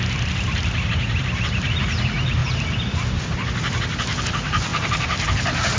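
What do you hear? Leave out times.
Dog panting quickly, getting louder as it comes up close, over a steady low rumble.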